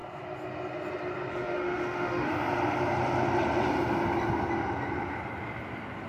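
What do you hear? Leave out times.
Tanker semi-truck driving past on a highway.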